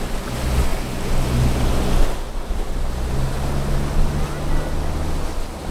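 Wind buffeting the microphone over water lapping, with the steady low drone of the boat's outboard motor as it runs away from the microphone.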